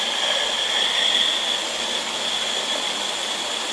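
Steady background hiss with a faint, constant high-pitched whine: the recording's noise floor in a pause between speech.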